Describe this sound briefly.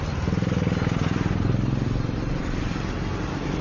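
Roundabout traffic.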